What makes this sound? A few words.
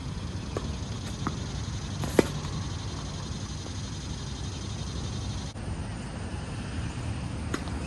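tennis racket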